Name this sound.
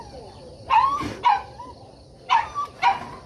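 dog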